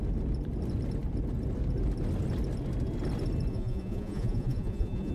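Car driving at about 30 mph over a rough concrete road covered in dirt and sand, heard from inside the cabin: a steady low rumble of tyres and suspension, with scattered small ticks and knocks.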